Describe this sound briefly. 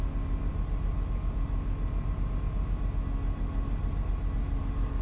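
A 1998 New Flyer C40LF bus's natural-gas engine idling steadily, heard from inside the bus.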